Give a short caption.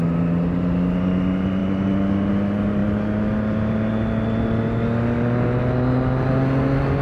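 Motorcycle engine heard from the rider's seat, rising slowly in pitch as the bike accelerates.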